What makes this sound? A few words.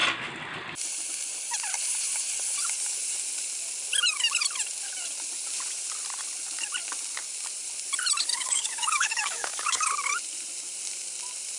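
frying fish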